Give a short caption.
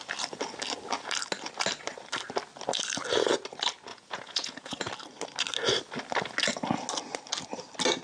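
Mouth crunching and chewing crispy deep-fried pork belly, a dense run of sharp crackles from the crisp skin with wet chewing between bites.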